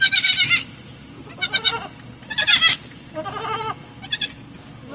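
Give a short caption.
Nigerian Dwarf goats bleating, most likely the newborn kids: a string of a dozen or more short, high-pitched calls, with a few lower calls mixed in.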